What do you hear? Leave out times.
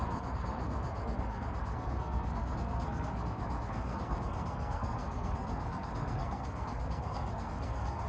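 Maroon Scotch-Brite 7447 abrasive pad rubbed back and forth across a titanium bike frame's head tube, a steady scrubbing as it buffs scratches out of the brushed finish.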